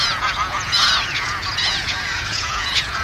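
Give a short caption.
Waterbirds calling over one another.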